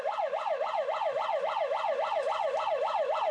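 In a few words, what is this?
megaphone siren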